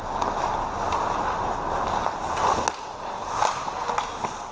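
Ice hockey skate blades scraping and carving on the ice, with several sharp clacks of sticks and puck.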